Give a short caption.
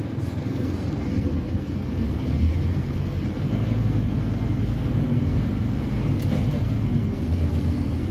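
Scania N270UD Omnicity double-decker bus heard from inside the passenger saloon while under way: its five-cylinder diesel engine and drivetrain give a steady low rumble.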